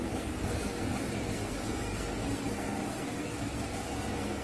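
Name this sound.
mechanical hum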